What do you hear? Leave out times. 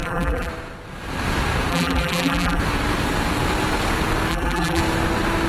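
Kawasaki Z900 sport motorcycle's inline-four engine running steadily at highway cruising speed, heard from the rider's position with heavy wind and road noise.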